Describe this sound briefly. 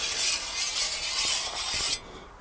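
A fine ceramic grinding wheel on a wooden holder rolled along the edge of a steel scythe blade, honing it.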